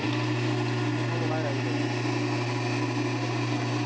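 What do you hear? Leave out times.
Vertical hydraulic log splitter at work.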